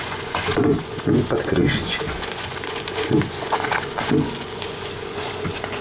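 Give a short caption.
Frozen meat-filled crepes sizzling steadily in a frying pan over low heat. A fork knocks and scrapes against the pan as the crepes are turned, making about ten short clicks.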